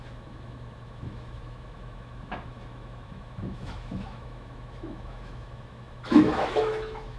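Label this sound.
water splashing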